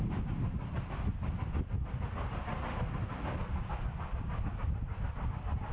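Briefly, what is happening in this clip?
Steam train passing at a distance.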